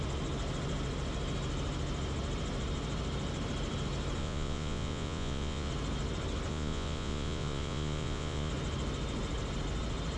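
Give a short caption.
Helicopter in flight: loud, steady drone of the rotor and engine, with a constant low hum and a thin high whine over it.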